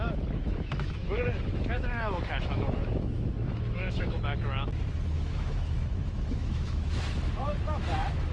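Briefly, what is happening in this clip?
Wind rumbling on the microphone over the low, steady hum of a boat's outboard motor, with short voice calls now and then.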